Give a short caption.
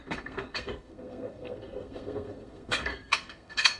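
Metal-on-metal clanks and clinks from a spider removal tool and its long metal handle bar being worked and repositioned on a snowmobile primary drive clutch, while the heated clutch spider is unscrewed. The knocks come irregularly and ring briefly.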